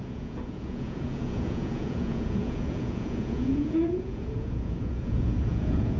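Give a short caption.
R44 subway car on the move.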